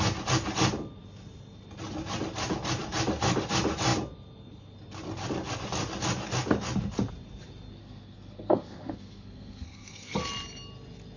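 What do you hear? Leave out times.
Carrots grated on a hand grater.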